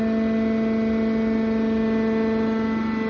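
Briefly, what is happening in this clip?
Hydraulic metal baler's power unit running: the electric motor and hydraulic pump give a steady, pitched hum.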